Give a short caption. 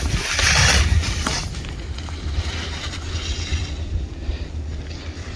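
Skis hissing through deep powder snow over a steady rumble of wind on the microphone.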